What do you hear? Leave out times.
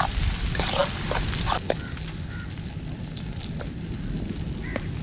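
Canned salmon frying in a pan: a steady sizzle with scattered crackles over a low rumble.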